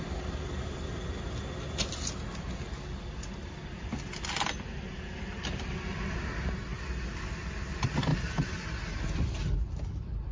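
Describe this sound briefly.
Car engine idling, a steady low rumble.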